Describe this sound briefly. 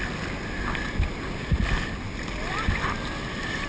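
Water splashing and lapping against a paddleboard, with a few dull thumps at irregular intervals.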